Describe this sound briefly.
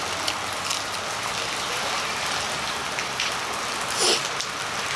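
Steady rain falling, an even hiss of rain on surfaces, with a few sharp taps through it.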